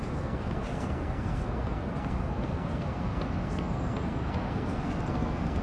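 Steady outdoor rumble of city traffic noise, even in level throughout.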